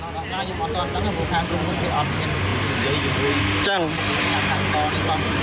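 Street traffic noise with a vehicle engine running steadily nearby, with faint voices in the background and a sharp click about three and a half seconds in.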